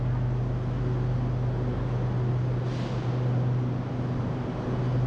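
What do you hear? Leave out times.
Steady low mechanical hum over an even rumbling noise.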